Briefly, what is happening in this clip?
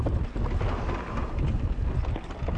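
Wind buffeting the microphone over a steady low rumble as an electric mountain bike rolls along a dirt trail, with scattered sharp clicks and rattles.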